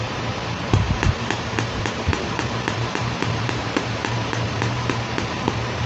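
Fingers tapping on a small sealed plastic toy package: a steady run of sharp light taps, about three to four a second, starting about a second in and stopping near the end.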